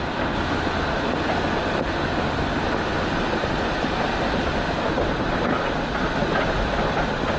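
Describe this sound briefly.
Four-wheel-drive vehicle crawling over a rough, rocky wash trail: a steady rumble of tyres on rock and gravel with constant knocking and rattling.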